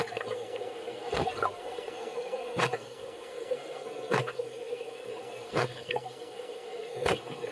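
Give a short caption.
Underwater sound of a scuba diver blowing bubble rings.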